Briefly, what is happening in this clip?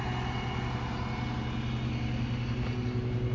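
Truck engine idling steadily with its PTO engaged, driving the hydraulic pump for the bed's outriggers.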